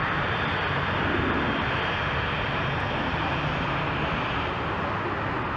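Jet aircraft engines in flight, a steady rushing noise with a faint high whine, easing slightly toward the end.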